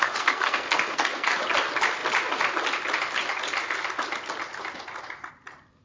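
Audience applauding, the clapping tapering off and dying away about five and a half seconds in.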